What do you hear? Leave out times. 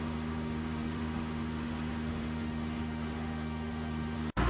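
New Holland 3630 tractor's three-cylinder diesel engine running steadily under way.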